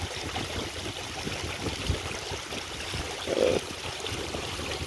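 Flowing water with a steady rush, mixed with wind rumbling on the microphone.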